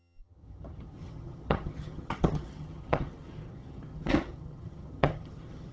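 Dead silence that gives way about half a second in to quiet room tone with a steady low hum. About six sharp, separate taps or clicks fall irregularly over it, roughly half a second to a second apart.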